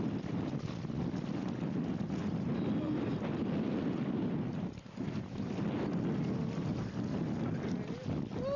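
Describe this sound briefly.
Steady wind buffeting the microphone over the rush of river water, with a few brief lulls.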